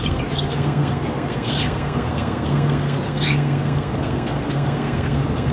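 Songbirds chirping: a few short high calls, one sweeping downward, over a low steady hum that comes and goes.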